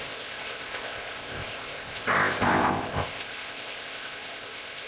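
Two loud thuds about a third of a second apart a little past the middle, each with a short ring after, over steady recording hiss: a body landing hard on the dojo floor as a throw is taken.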